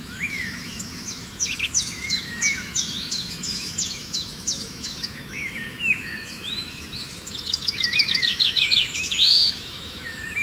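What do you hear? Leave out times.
Birdsong: several small birds chirping and singing rapid trills, over a faint low background hum.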